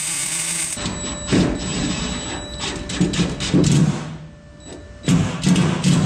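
Metalwork on a Nissan R32 GT-R's bare steel chassis rail: a harsh, hissing, crackling tool noise at first, then several sharp metal knocks near the end.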